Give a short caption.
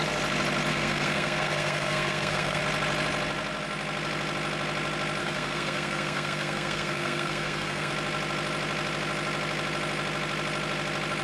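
Small engine of a portable power sprayer running steadily.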